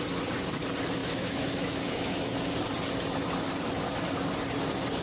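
Saltwater aquarium system running: a steady rush of circulating water with a faint low hum from its pumps.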